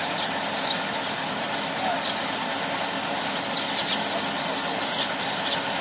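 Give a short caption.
Truck-mounted borewell drilling rig running with a steady drone.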